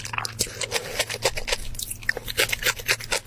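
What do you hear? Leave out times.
Close-miked chewing and wet mouth sounds of someone eating soft raw tuna.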